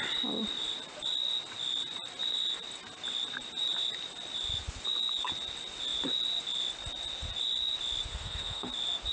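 Crickets chirping in a steady pulse, about three chirps a second, over a constant high-pitched insect hiss, with a few faint clicks and low rumbles.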